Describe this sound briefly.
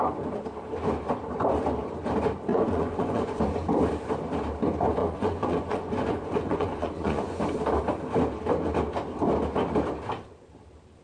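LG front-loading washing machine drum turning through a wash stroke in deep water: the water sloshes and splashes and the wet load drops and slaps inside the drum.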